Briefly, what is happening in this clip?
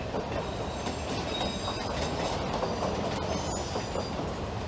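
Long cut of empty autorack freight cars rolling past steadily on steel wheels.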